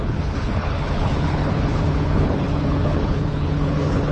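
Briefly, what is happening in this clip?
Large diesel farm machinery running steadily with a low engine drone and machinery noise.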